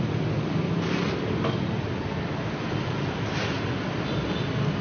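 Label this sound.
traffic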